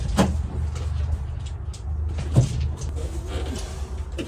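Knocks and clunks inside an empty metal cargo van as gear is handled on its floor. A sharp, loud clunk at the start is followed by a few lighter knocks and rustling over a steady low rumble.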